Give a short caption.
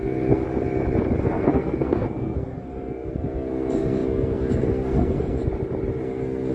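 Motor of a small tourist boat running steadily under way, a constant hum with wind noise over it.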